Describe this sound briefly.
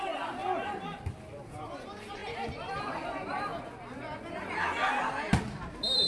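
Players and onlookers chattering and shouting during a volleyball rally.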